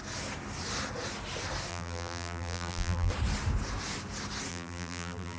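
Cloth wiping chalk off a chalkboard in quick repeated rubbing strokes, a few a second, with some dull low bumps against the board about halfway through.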